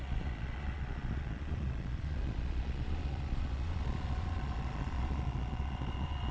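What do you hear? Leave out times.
KTM 790 Adventure motorcycle's parallel-twin engine running on the road, its pitch rising and falling with the throttle, over a heavy rumble of wind on the microphone.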